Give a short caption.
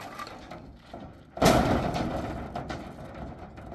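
Long steel rebar rods dragged and scraping across a metal sheet.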